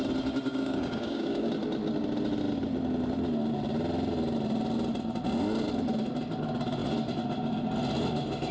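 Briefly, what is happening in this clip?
Yamaha Banshee 350's twin-cylinder two-stroke engine running under the rider, revving up and down as the throttle is worked.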